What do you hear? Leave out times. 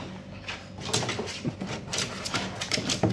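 Shih Tzu puppies play-fighting and pawing at a hand in a plastic playpen: a busy run of short scratches, scrabbling claws and knocks against the plastic, with small puppy sounds now and then.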